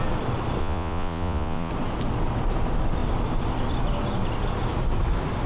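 Honeybees humming over an open hive as its frames are lifted out, with faint bird chirps in the background. The colony has no queen and no eggs.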